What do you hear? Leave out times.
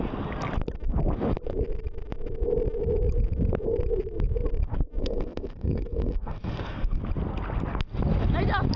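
Sea water sloshing around a camera held at the surface, going muffled and rumbling whenever it dips under, with many sharp clicks throughout.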